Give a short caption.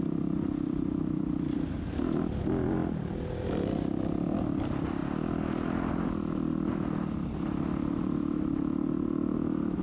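Dirt bike engine running steadily while riding, heard from on the bike.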